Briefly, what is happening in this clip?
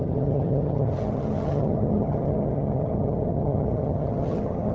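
Paramotor engine and propeller running steadily.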